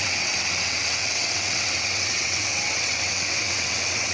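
Tractor diesel engine running hard under heavy load, hauling a trailer stacked high with sugarcane: a loud, steady drone with no change in pitch.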